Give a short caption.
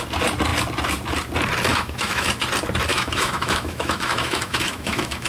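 Hand work on the plastic cyclone of a Dyson V6 vacuum with a small screwdriver: dense irregular clicks, taps and scraping of tool and hands on plastic, with louder knocks now and then.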